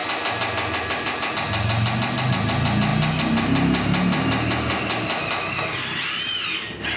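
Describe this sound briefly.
Cordless power driver tightening a hose clamp on a steel exhaust side pipe.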